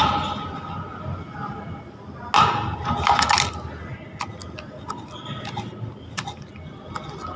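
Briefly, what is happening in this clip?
Caged common hill myna close to the microphone.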